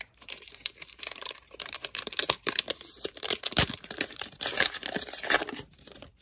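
Foil wrapper of a Pokémon trading card booster pack being torn open and handled, a dense run of crinkling crackles, loudest about three and a half seconds in, ending shortly before the end.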